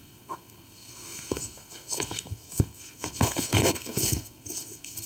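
Plastic movie cases being handled and shuffled: scattered soft rustles and clicks, with a couple of sharper plastic clacks about three seconds in.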